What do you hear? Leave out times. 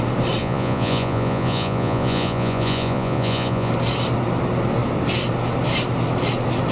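Hand meat saw cutting back and forth through the rib bones of a beef plate.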